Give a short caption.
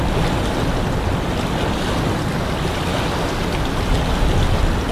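Strong wind buffeting the microphone: a steady rushing noise over a rough, fluttering low rumble.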